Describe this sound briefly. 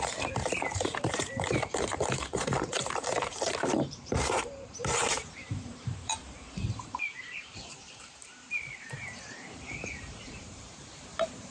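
Wooden spoon beating apricot purée and sugar in a plastic bowl.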